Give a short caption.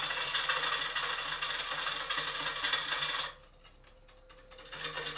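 Bowl gouge cutting the outside of a large green-wood bowl spinning on a wood lathe.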